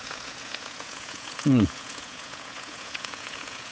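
Onions, feta and meat juices sizzling on a hot Pit Boss two-burner griddle, a faint, even crackling hiss. About one and a half seconds in there is one short vocal sound from the cook, falling in pitch.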